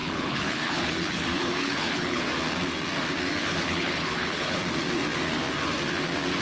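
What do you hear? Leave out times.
A pack of motocross bikes racing through a turn, many engines running together in one continuous loud sound.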